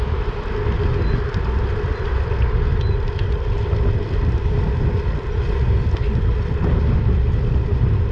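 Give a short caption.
Wind buffeting the microphone of a handlebar-mounted camera while riding, over a steady hum.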